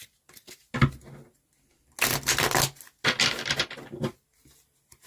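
A deck of reading cards shuffled by hand, in a few short bursts of quick, papery card flicks.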